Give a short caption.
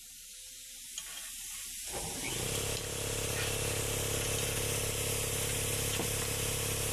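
Handheld plasma cutter cutting a metal motor mounting plate.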